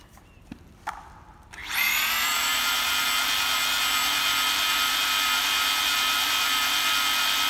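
Electric motor of a handheld C-type pipe bevelling machine switched on after a few light handling clicks. It spins up quickly and runs steadily with a high, even whine.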